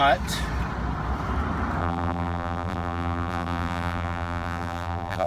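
A marker scratching across poster board as a sign is lettered, over a steady low rumble.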